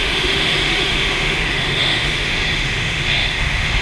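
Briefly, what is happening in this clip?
Steady rush of air over an ASK 13 glider's canopy and airframe heard inside the cockpit, with a low rumble of wind buffeting.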